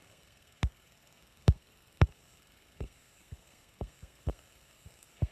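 About ten light taps on a tablet's glass touchscreen at irregular intervals, the loudest ones in the first half.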